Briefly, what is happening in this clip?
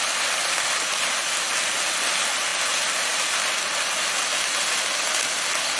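Several wood-stick gold sparklers burning, a steady fizzing hiss with a few faint crackles.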